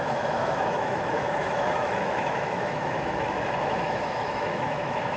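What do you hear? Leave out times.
DCC sound of an OO gauge model diesel locomotive: a recorded diesel engine running steadily from the model's small speaker.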